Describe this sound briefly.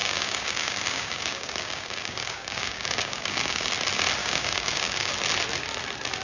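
Ground fountain fireworks spraying sparks, giving a steady, dense crackling hiss with no single loud bang.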